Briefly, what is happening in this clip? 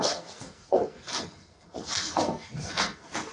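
Irregular soft knocks, taps and scuffs of feet and a plastic hoop on a wooden floor as the hoop is stepped into, rolled and passed over the body.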